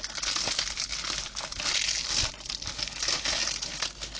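Plastic shrink-wrap crinkling and rustling in uneven surges, with small clicks, as it is picked at and peeled off a Blu-ray case.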